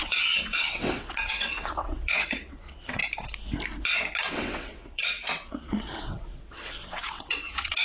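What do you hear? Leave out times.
Metal knife and fork clinking and scraping against a ceramic plate while food is cut, in irregular sharp clicks and short scrapes.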